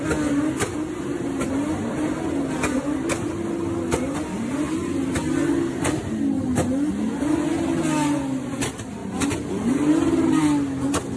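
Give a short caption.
Car engine revved up and down over and over.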